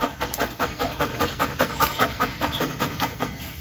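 Belgian Malinois panting quickly and steadily, close by.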